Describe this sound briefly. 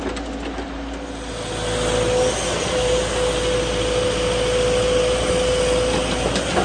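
JCB 145 tracked excavator's diesel engine running under load with a steady whine as it digs a trench.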